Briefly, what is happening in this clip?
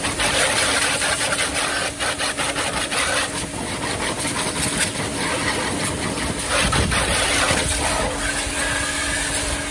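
Yamasu mini pressure washer running, its pump giving a steady hum under the hiss of the water jet spraying onto the motorbike, the hiss swelling and fading as the spray moves.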